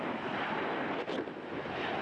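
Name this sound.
jet airliner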